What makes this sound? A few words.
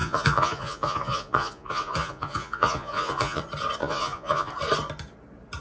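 spoon stirring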